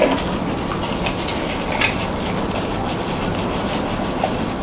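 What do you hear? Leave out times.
Gloved hands squishing and rubbing whole raw pigeons in a wet marinade in a glass bowl: irregular small squelches and clicks.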